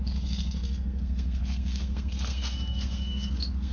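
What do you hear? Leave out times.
Ventrac 4500P tractor engine idling steadily.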